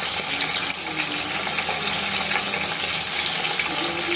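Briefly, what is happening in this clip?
Split dried milkfish (dinaing na bangus) frying in hot oil in a pan: a steady, dense sizzle with occasional crackles.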